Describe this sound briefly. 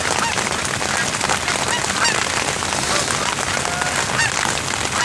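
A flock of geese in flight, honking continuously with many calls overlapping.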